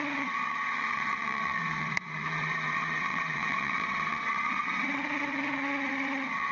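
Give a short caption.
Car cross buggy's motorcycle-derived engine heard from onboard, revs climbing and falling again and again through corners and gear changes, over steady road and wind noise.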